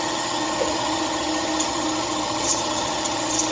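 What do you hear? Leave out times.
Handheld high-speed rotary tool grinding out the bore of an old tapered-roller pinion bearing.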